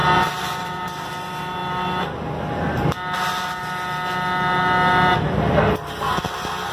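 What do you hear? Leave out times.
Robotic arc welding.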